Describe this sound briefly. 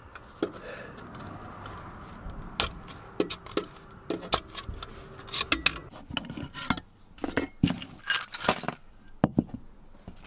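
Irregular clicks, knocks and small clinks of a blue plastic round electrical box and loose metal screws being handled and fitted by hand.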